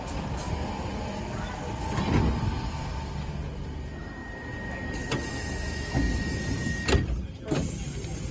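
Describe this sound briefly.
Stockholm metro train on the blue line running through the station.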